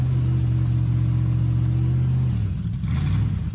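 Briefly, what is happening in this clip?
1968 Ford Mustang Sprint Coupe cold-started on a jump pack.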